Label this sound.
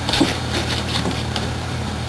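room tone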